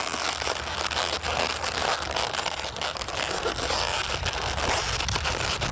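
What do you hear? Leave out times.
Latex twisting balloons crackling and rubbing against each other as they are handled and interlaced by hand: a dense run of small crackles over a steady low rumble.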